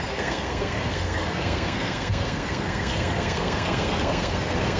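Small waves washing against jetty rocks: a steady wash of surf, with one short knock a little over two seconds in.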